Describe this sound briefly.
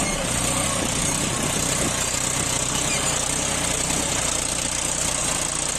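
John Deere 5105 tractor's three-cylinder diesel engine working under heavy load, pulling a fully loaded trolley of sand up a slope.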